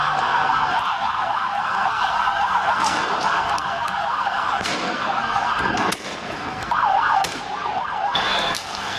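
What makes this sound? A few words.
siren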